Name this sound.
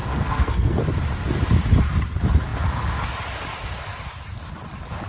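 wind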